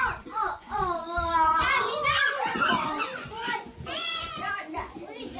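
Children's high voices calling out and chattering over one another as they play in a small room.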